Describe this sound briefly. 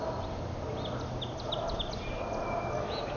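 Wild birds calling: a string of short, high chirps and whistles.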